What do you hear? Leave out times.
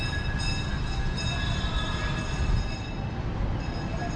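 City street ambience: a steady rumble of traffic from cars and motorcycles idling and passing, with the bustle of pedestrians.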